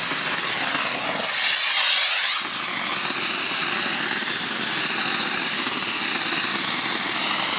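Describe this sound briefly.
Shotcrete nozzle spraying concrete with compressed air onto a footing: a loud, steady rushing hiss.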